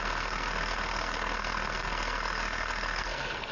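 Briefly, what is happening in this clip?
An M1078 FMTV truck's Caterpillar inline-six diesel idling steadily, heard close up from the engine bay.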